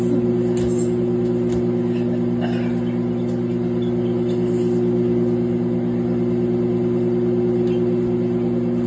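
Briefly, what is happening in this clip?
Countertop microwave oven running mid-cycle: a steady electrical hum throughout, with a few faint ticks.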